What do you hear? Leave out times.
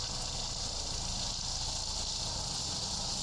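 Eurocopter EC 145 rescue helicopter climbing away after take-off.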